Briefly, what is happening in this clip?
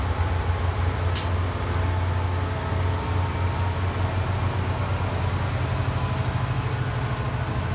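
Diesel commuter-rail locomotive running with a deep, steady rumble.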